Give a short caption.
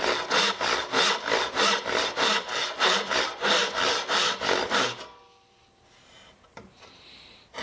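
A dovetail saw cutting dovetail tails by hand into a hardwood board.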